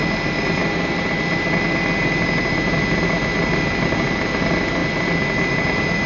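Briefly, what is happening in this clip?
Helicopter engine and rotor noise running steadily, with a high steady whine over it.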